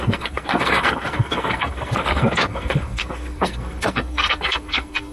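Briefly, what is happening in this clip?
Irregular small clicks, taps and rustles of hands handling coaxial cable and metal coax connectors on a wooden workbench, over a faint steady hum.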